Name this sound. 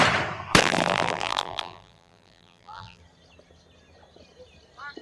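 shotgun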